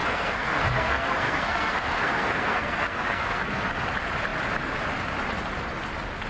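Arena crowd cheering and clapping after a point in a table tennis match, a steady wash of noise that slowly fades.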